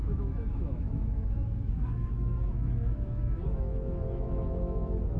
A walk around part of the Welland Steam Rally including road building, ploughing, engines modern and old, voices, brass band, steam organ.
West Midlands, England, United Kingdom, July 2019